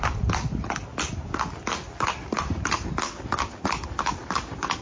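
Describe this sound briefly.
Hoofbeats of a ridden Colombian criollo horse on concrete.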